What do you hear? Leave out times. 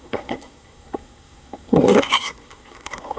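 Crunching and rustling of dry grass, twigs and brush as someone pushes through undergrowth on foot, in short loud bursts with quieter pauses between.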